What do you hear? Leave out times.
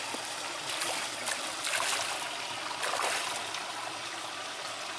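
Steady trickling, running water at the pond, with a few short splashes.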